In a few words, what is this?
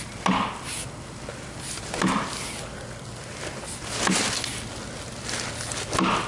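axe chopping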